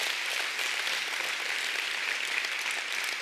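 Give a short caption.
Church congregation applauding steadily, many hands clapping at once.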